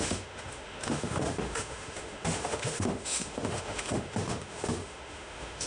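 Cardboard shoebox and sneaker handled by hand: irregular rustles and light knocks as the shoe is lifted out and the lid is closed.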